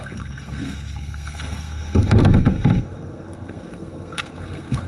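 Kayak paddle strokes and water against a plastic sit-on-top kayak, with a louder bumping, rumbling burst about two seconds in that lasts under a second.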